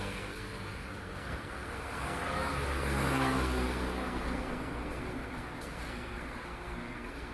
Beitou District - Commuting time street
in front of the Drinks and fried chicken shop, Commuting time street, Sony PCM D50 + Soundman OKM II